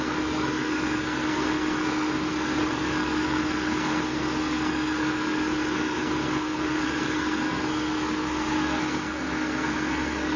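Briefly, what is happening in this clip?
Yanmar 3TNV84T three-cylinder turbo diesel engine of a John Deere 7500 E-Cut mower running steadily at a constant speed, with a steady hum over the engine note.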